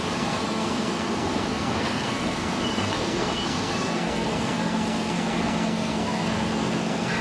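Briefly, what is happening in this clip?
Steady hum of a factory conveyor line running, with several steady machine tones.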